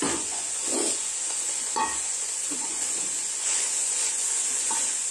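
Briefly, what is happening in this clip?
Amaranth greens and onions sizzling in a large pan while a spoon stirs them, scraping and knocking against the pan now and then.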